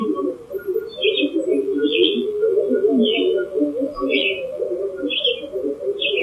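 A bird repeating a short, high chirp about once a second, over a dense, unbroken run of low hooting, cooing notes.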